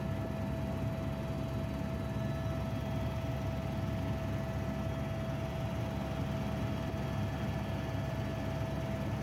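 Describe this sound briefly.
Helicopter in flight heard from inside the cabin: a loud, steady drone of engine and rotor with a constant tone held over it.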